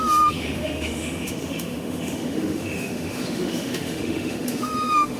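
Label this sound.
bird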